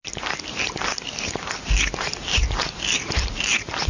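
A kitten chewing and smacking as it eats soft food from a bowl: a quick run of small wet clicks, with a few low thumps around the middle and near the end.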